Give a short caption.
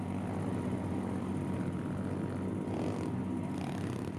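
Several 140cc pit bike engines, small single-cylinder four-strokes, revving hard and overlapping, their pitches rising and falling as the riders race.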